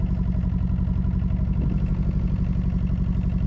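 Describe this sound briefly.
Small Yanmar diesel engine of a Daewoo Solar 010 mini-excavator running steadily at constant speed, heard from the operator's seat.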